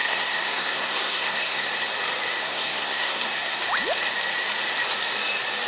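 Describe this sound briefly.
Pork sizzling on a tabletop barbecue grill: a steady hiss.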